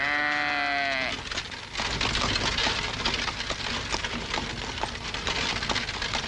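A single bleating animal call, about a second long, followed by a steady, crackly background noise.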